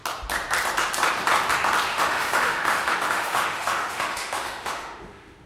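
Audience applauding, the clapping starting abruptly and then fading out about four and a half seconds in.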